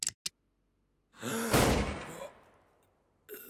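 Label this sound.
gunshot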